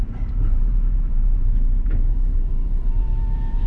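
Car engine and tyre noise heard from inside the moving car, a steady low rumble as it drives slowly across a paved lot.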